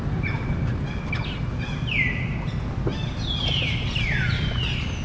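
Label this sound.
animal calls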